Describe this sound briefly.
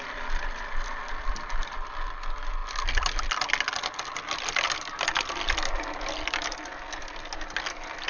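Glass marbles rolling along a plastic marble-run track in running water, clicking against each other and the plastic in a dense, irregular patter over a steady trickle of water.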